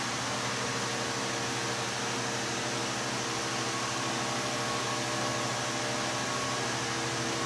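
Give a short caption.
Steady whooshing hum of a running motor.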